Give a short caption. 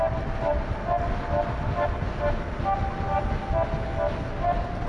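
Moped riding along at speed, its engine and the wind making a steady rush.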